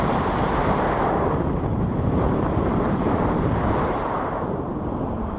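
Loud wind rushing and buffeting over the camera's microphone, from the airflow of a paraglider in flight. It eases off slightly near the end.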